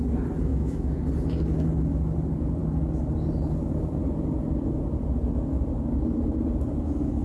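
Steady low mechanical hum with a couple of held low tones, running evenly throughout.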